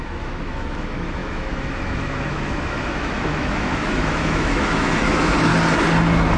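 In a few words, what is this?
car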